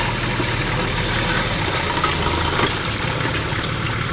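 A vehicle engine idling: an even, low hum.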